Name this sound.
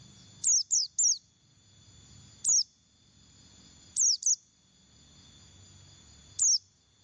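white-eye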